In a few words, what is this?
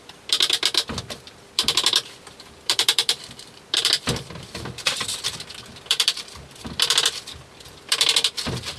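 staple gun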